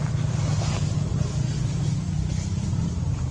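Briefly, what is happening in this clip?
A steady low engine hum running throughout, under a constant hiss.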